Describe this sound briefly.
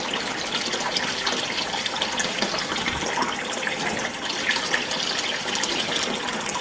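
Steady splashing of a stream of water falling from the pond filter's outlet into the surface of a turtle pond.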